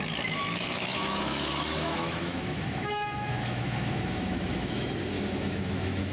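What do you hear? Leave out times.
Engines of vintage rally cars running at low speed as they pass one after another, with a crowd talking.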